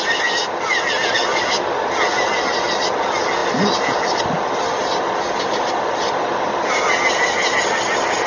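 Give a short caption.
Electric nail drill with a sanding bit filing down a fingernail: a high rasping hiss with a motor whine that wavers in pitch as the pressure changes. It breaks off briefly several times as the bit leaves the nail. Underneath runs the steady rush of the dust collector's fan.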